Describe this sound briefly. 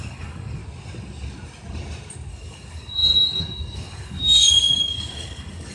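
Freight train of covered hopper cars rolling slowly past.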